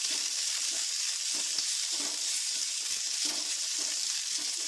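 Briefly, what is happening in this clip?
Sliced onions sizzling loudly and steadily in hot coconut oil in a metal kadai as they are stirred with a spoon.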